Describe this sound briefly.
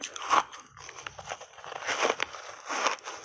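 A frozen buckwheat ice bar dusted with matcha powder being crunched and chewed close to a lapel microphone.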